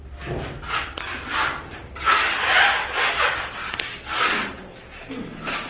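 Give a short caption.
Irregular scraping and rubbing of wooden boards being handled, in short uneven strokes with a few sharp knocks.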